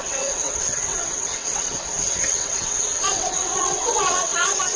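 Crickets trilling, a steady high-pitched chirring, with faint voices talking in the background near the start and again about three seconds in.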